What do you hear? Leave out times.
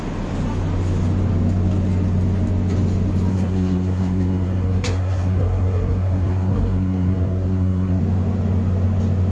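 Steady, loud low hum inside an OTIS N6C passenger lift car, with faint clicks here and there.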